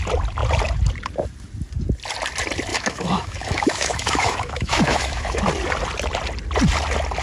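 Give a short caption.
Water splashing and sloshing in irregular bursts, from hands groping in a flooded hole for catfish.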